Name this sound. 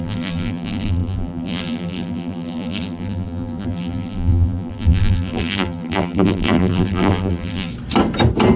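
impact wrench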